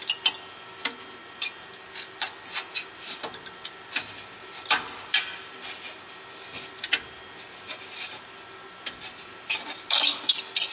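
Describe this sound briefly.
Flexible PEI-coated spring-steel print sheet being handled and flexed: scattered sharp clicks, taps and creaks as it bends and meets the magnetic bed, the ABS-PC prints on it staying stuck. A faint steady hum runs underneath.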